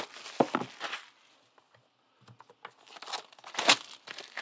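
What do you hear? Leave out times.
Shrink-wrapped trading card boxes being handled: the plastic wrap crinkles and tears in irregular bursts, with a few light knocks as the card boxes are moved and set down.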